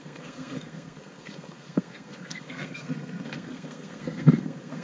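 A few scattered hollow knocks and thumps on a slotted plastic floating dock, the loudest about four and a half seconds in, with a lighter one near two seconds and another at the end.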